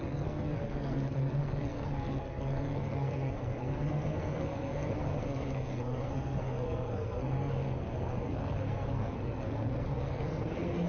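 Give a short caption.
City street ambience: a steady low hum of road traffic and urban noise.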